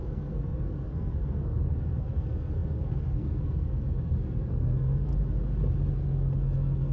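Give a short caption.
Inside a moving all-wheel-drive car on snow tires: a steady low drone of engine and tyres on a wet, snow-dusted highway.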